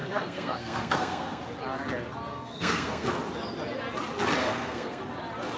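Indistinct voices of people talking, with several sharp smacks of a squash ball against racket and walls starting about two and a half seconds in as a rally gets going.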